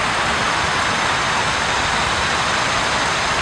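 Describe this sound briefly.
River water flowing and rippling in a steady rushing noise.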